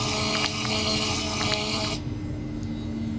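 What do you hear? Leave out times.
Ultrasonic probe driven by a function generator and vibrating a clamped metal tube, giving a high buzzing hiss with a whine.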